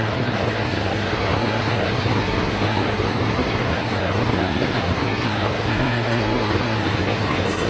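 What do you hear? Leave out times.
Steady rushing of Niagara Falls' Horseshoe Falls: a great volume of water plunging into the spray-filled basin, an even noise with no change in level.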